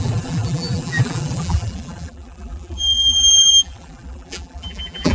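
Low rumbling handling noise, then about three seconds in a single loud, steady high beep lasting under a second, and near the end a click with a shorter beep: the 2021 Blue Bird Vision electric school bus instrument cluster chiming as it powers up at ignition initialization.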